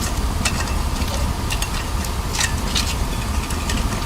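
Wood fire crackling in a small folding fire pit: faint, irregular little pops and ticks over a low steady background hiss.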